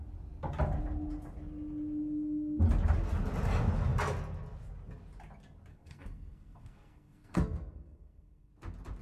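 Elevator arriving at a floor: a steady tone sounds for about two seconds, then the car doors slide open with a loud rush. A sharp knock follows about seven and a half seconds in, and another near the end.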